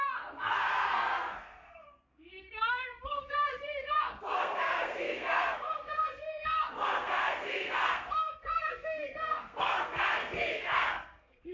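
Call-and-response chant: a woman's voice chants over the PA, and a crowd shouts back after each line. The crowd answers about four times, each shout about a second long.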